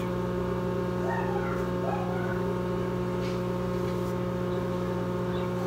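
Steady low electrical mains hum, with a few faint brief sounds over it.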